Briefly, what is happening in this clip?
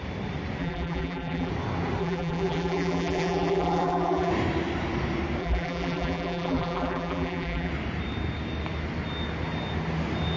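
Road traffic passing: a run of vehicles going by one after another.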